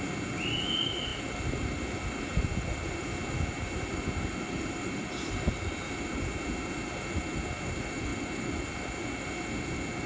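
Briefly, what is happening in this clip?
Fujikyu 6000 series electric commuter train standing at the platform, its onboard equipment giving a steady whine of several high tones over a low hum.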